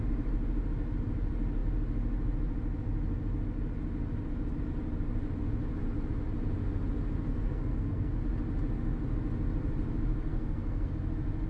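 Steady low road and engine rumble from inside a car cruising at highway speed, with no sudden events.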